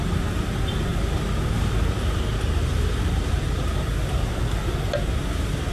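Steady low rumble of city street traffic, cars running in the lane alongside. Two short sharp clicks stand out, about five seconds apart.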